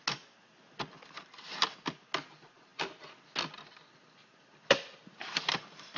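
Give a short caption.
Irregular clicks, taps and short rustling bursts of handling noise close to the microphone, spread unevenly through the stretch.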